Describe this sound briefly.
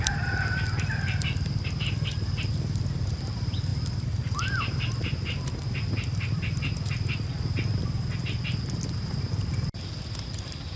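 Outdoor rural ambience: a steady low rumble under a thin, steady high tone, with repeated runs of rapid high-pitched clicking and a few short bird chirps.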